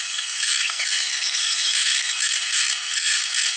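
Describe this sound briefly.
Atlas 618 lathe taking a slow facing cut across the back of a four-jaw chuck: the tool bit cutting the spinning metal with a high-pitched scratchy hiss full of irregular sharp ticks.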